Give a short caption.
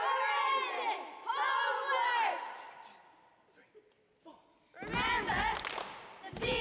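A group of primary-school children reciting a poem together in unison, loud and emphatic.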